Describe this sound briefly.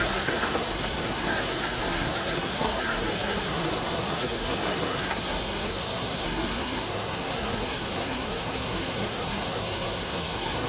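Steady loud rush of slipstream and engine noise inside an airliner's cockpit on approach.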